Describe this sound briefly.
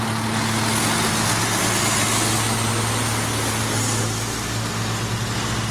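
Diesel engines of a paving machine and a dump truck running steadily with a deep, even hum while laying base course.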